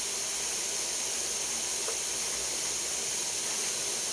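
Steady hiss of background noise, with a faint click a little past one and a half seconds in.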